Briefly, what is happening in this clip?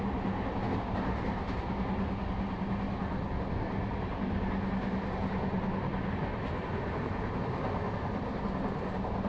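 Moving passenger train heard from inside a coach's vestibule: steady running rumble and rattle.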